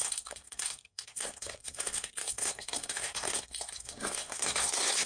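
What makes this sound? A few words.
plastic wrapper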